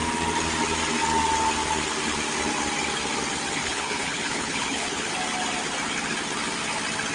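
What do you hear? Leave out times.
Diesel engine of a log-handling reach stacker running while it lifts a bundle of logs, with a short repeating beep and a few knocks.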